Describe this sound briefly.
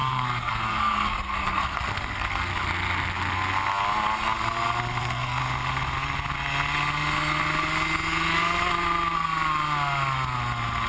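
Rotax Max 125 single-cylinder two-stroke kart engine heard on board at racing speed.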